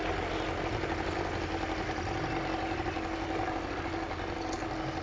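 Small outboard motor on a nearby boat running steadily at low speed, a constant hum.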